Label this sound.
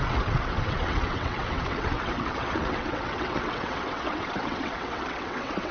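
water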